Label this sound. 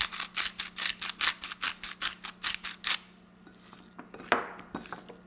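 pepper grinder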